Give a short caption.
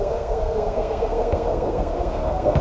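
Echoing indoor-pitch ambience of a small-sided football game: a steady wash of distant players' calls and hall hum, with a few sharp thuds of the ball being kicked.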